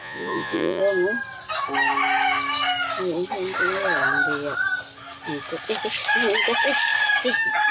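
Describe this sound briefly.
Farmyard chickens calling: roosters crowing and hens clucking, several calls overlapping.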